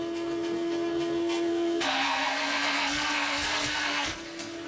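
1968 Ford Torino's engine running on a cold start after a month unstarted in single-digit cold, holding a steady note, with a louder, rougher stretch of about two seconds in the middle.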